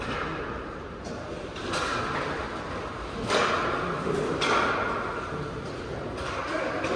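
Inline hockey play on a plastic tile floor: sharp, echoing knocks of sticks, puck and boards, the loudest two about three and four seconds in, over the steady hiss of skate wheels rolling.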